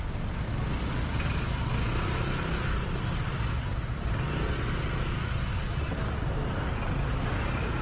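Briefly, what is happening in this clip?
Road traffic noise from motor scooters and cars moving slowly in dense traffic, a steady low rumble.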